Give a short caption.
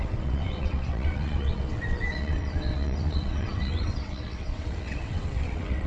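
Outdoor park ambience.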